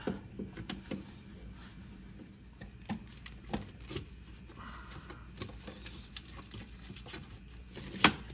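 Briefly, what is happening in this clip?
Screwdriver work on a contactor's terminal screws and wires being pulled free of the lugs: scattered small metallic clicks, taps and scrapes.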